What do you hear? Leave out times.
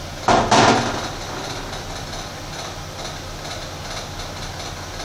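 Red plastic screw cap being twisted off a kerosene bottle.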